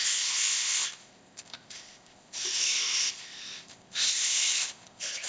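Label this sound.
robot motor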